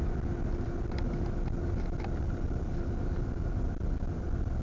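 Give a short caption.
Car cabin noise through a dash cam's microphone while driving slowly on an icy, slushy road.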